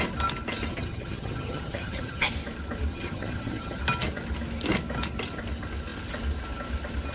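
Horizontal stationary engine running slowly, with a steady low rumble and hum and irregular metallic clinks from its moving parts.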